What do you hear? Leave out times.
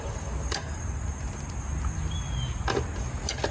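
A few sharp metallic clicks as a screwdriver pries an old wire's spade connector off a terminal on the AC condenser's contactor.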